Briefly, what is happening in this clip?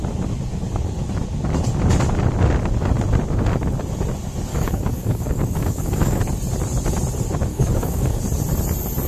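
Passenger train running, heard from inside a moving coach: a steady rumble with irregular clatter of the wheels over the rails, and wind buffeting the microphone.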